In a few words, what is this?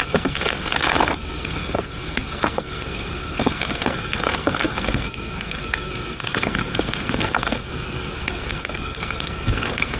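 gym chalk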